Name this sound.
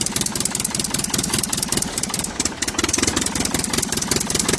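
aircraft engine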